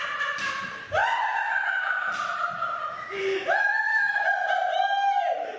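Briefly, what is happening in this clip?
High-pitched, warbling ghostly laughing shriek in the manner of a kuntilanak.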